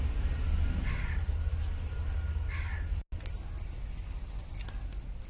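A bird calling outdoors, two short calls about a second and a half apart, over a low steady rumble. The sound drops out completely for an instant about three seconds in.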